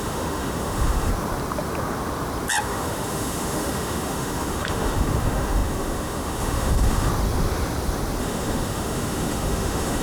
afsluitdijk: mole - the city, the country & me: mole
coot, traffic noise of the motorway in the background
the city, the country & me: july 7, 2001
Breezanddijk, The Netherlands, 6 July 2011